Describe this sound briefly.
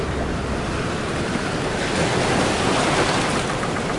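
Waves washing against the shore.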